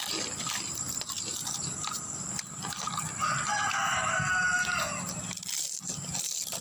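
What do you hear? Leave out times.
Crisp, crackling crunches of fried beef chicharon being bitten and chewed, many sharp cracks in quick succession.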